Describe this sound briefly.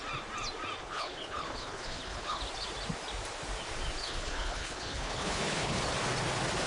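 Birds calling in repeated short series of notes over a background hiss.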